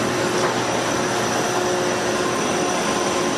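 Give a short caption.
Jet aircraft engines running on an airport apron: a steady rushing noise with a thin high whine held throughout and a low hum underneath.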